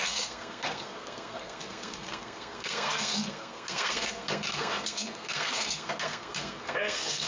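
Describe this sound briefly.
The back (non-cutting) edge of a hacksaw blade scraping green algae off an algae scrubber screen, in irregular rasping strokes, with water running in a sink.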